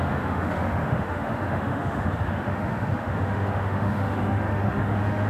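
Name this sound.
rumble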